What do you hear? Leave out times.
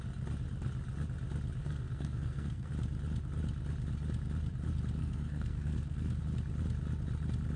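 Dodge 318 LA small-block V8 cold-started after weeks of standing.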